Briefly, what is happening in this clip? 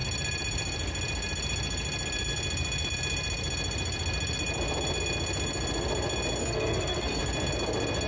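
Saxby-type level-crossing bells ringing continuously while a CSR Mitsubishi electric multiple-unit train passes.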